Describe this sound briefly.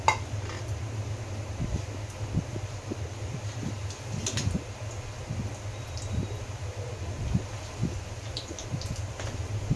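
Koftas frying gently in oil in a metal wok on a low flame: light irregular crackling of the oil, with a few sharp clicks and scrapes of a perforated metal spatula against the wok.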